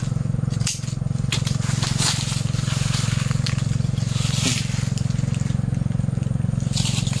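A hand pruning cutter snapping and cracking through small dead tree branches, with leaves rustling: a series of short, sharp cracks about a second apart, over a steady low hum.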